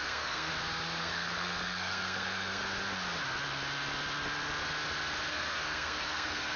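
F2000 formula car engine heard onboard under acceleration, rising slowly in pitch, then dropping sharply about three seconds in at an upshift and pulling on steadily, over a loud steady hiss. The engine is held to about 5000 rpm by an electrical glitch, so it never reaches full revs.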